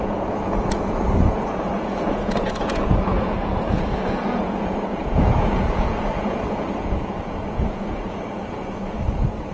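Riding noise of an Engwe Engine Pro e-bike on a tarmac towpath: steady wind rush on the microphone and tyre rumble, with several short low thumps. The noise eases slightly as the bike slows.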